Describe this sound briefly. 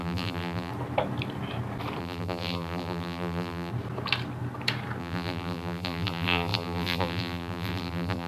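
Close-up biting and chewing of crispy broasted chicken: the fried breading crunches and crackles in many short bites.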